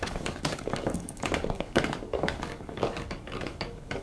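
Footsteps of several people walking on a wooden hallway floor, with clothing rustle: irregular taps and thumps throughout.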